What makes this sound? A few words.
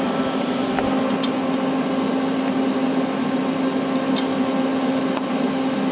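TIG welder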